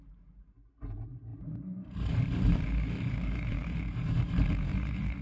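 The Ferrari V12 engine of the Arno XI racing hydroplane running at speed, heard from on board together with rushing water and wind. It is quieter at first, then gets louder in a sudden step about half a second in and again about one and a half seconds in as the boat speeds up.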